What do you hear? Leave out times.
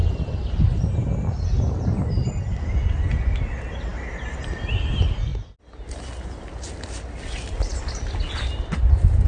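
Woodland ambience: faint birdsong over a low steady rumble.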